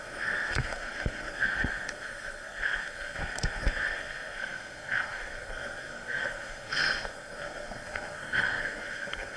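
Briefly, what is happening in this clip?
Mountain bike rolling along a dirt singletrack, heard through a camera mounted on the bike or rider.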